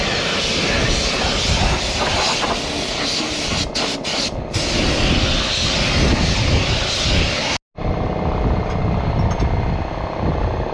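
Compressed-air spray gun hissing steadily as it sprays paint onto a steel truck chassis, over a steady low machine rumble. The hiss cuts off abruptly a little past seven seconds in, leaving the low rumble.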